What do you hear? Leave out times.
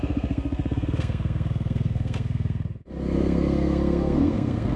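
Single-cylinder four-stroke KTM EXC enduro bike engine revving as the bike is ridden over a log.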